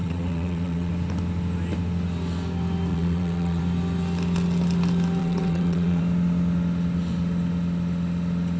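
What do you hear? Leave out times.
An engine running steadily, a deep even hum that holds without a break.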